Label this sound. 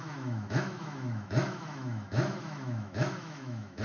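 motorcycle engine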